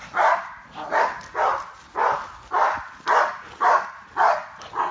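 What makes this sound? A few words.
dog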